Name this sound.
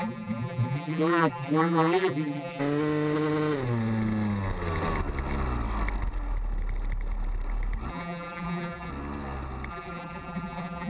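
dirt bike engine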